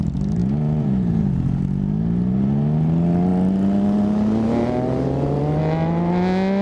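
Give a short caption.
Motorcycle engine on a backroad ride.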